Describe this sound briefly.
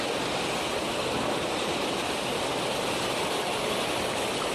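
Fast-flowing river churning through shallows around old bridge pilings: a steady rush of water.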